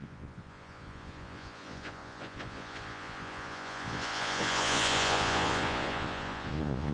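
A Volkswagen Caddy van driving past close by, its tyre and engine noise swelling to a peak about four and a half seconds in and then dying away.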